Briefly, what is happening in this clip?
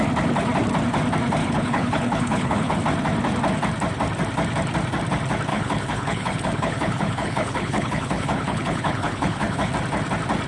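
A small river boat's engine running steadily under way, with a fast even beat of firing strokes.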